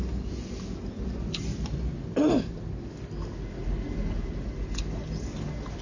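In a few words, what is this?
throat clearing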